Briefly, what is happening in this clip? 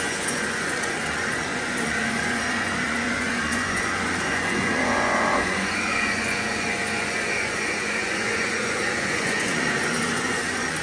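Vacuum cleaner running steadily, its motor tone shifting a little in pitch as it is worked back and forth.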